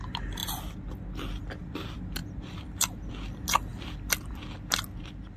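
Biting and chewing a KitKat chocolate-coated wafer finger: about six sharp crunches of the crisp wafer with softer chewing between them, fading out at the end.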